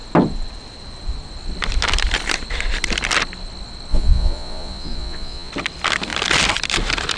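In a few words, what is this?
plastic packaging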